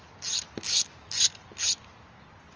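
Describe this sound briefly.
Hand ratchet wrench with a socket extension backing out a loosened engine bolt.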